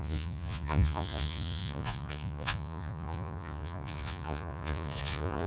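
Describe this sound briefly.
Hand screwdriver working screws out of a plastic bilge pump base, with scattered small clicks and scrapes of metal on plastic, over a low steady hum.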